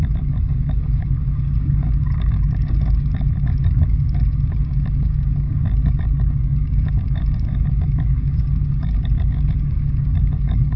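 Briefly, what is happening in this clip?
Steady low rumble of the fishing boat's engine running.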